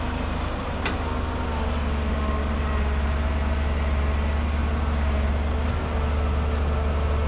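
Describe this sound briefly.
Heavy diesel engines of a Caterpillar crawler excavator and the dump truck it is loading, running steadily with a deep, unbroken drone and a steady hum above it.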